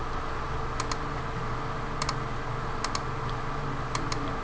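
Computer mouse clicks, several in quick pairs, about once a second, over a steady low hum of room noise.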